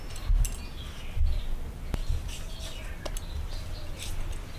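Small birds chirping, with a few sharp clicks and low thumps from handling close by.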